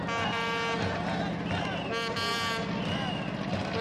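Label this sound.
horn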